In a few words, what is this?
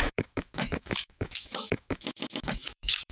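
Lego bricks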